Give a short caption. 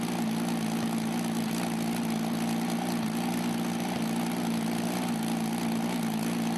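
Rolls-Royce Meteor V12 petrol tank engine starting up and running.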